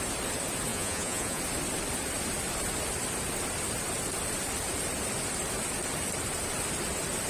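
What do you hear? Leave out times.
Heavy rain falling: a steady, even hiss with no single drops or splashes standing out.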